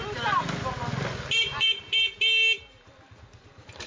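Vehicle horn honking four times in quick succession, three short toots and then a longer one, over a voice.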